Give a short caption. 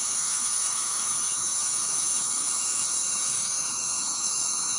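High-speed dental drill (handpiece) running steadily as it grinds down the chewing surface of a molar prepared for a zirconia crown, taking off more tooth where the opposing upper cusp showed too little clearance.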